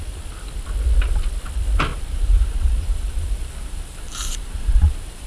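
Leather riding gloves being pulled on and handled, with a few soft clicks and a short rasping rip about four seconds in as a hook-and-loop wrist strap is fastened. A low rumble runs underneath.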